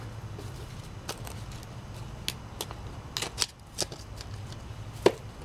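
Gloved hands scooping and scraping loose soil and wood-chip mulch in a planting hole: scattered short crackles and scrapes, bunched a little past the middle.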